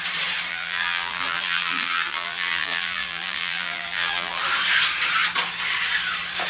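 TYCO HO-scale slot cars running laps on a plastic track: a steady high whirring hiss from their small electric motors, with a few sharp clicks and a steady low hum underneath.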